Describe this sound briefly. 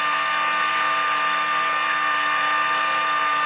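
Outrigger boat's engine running at steady speed under way, a constant drone of several fixed tones.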